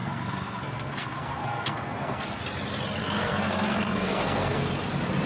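Corded electric hand drill with a homemade cutting bit running, grinding into the seized rear-axle bearing cup inside the axle housing; the grinding grows louder from about three seconds in.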